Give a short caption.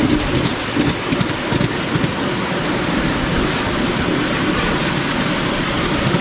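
Miniature railway train running along the track in a continuous run.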